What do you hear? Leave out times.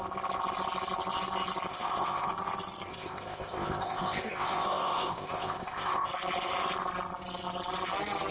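DJI Phantom 3 Pro quadcopter hovering, its propellers giving a steady hum of several tones over a hiss.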